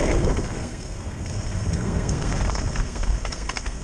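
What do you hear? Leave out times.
Mountain bike descending a dirt and gravel trail: tyres crunching over the loose surface and the bike clattering over bumps, with wind rumbling on the microphone.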